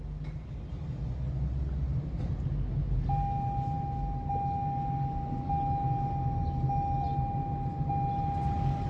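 Car driving along a city street, a steady low road-and-engine rumble. From about three seconds in, a steady high-pitched tone joins it and holds to the end.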